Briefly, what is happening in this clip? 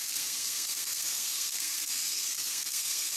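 KATO KiHa 283 series N-gauge model train running along the track, a steady hissing rattle of wheels on the rails.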